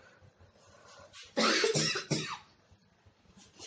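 A person coughs twice, sharply, about one and a half seconds in.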